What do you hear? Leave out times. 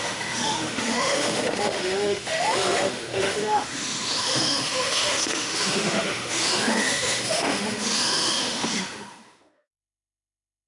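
Radio-controlled monster trucks racing on a concrete floor: motors whining and tires squealing and scrubbing, over indistinct chatter of onlookers in a large echoing room.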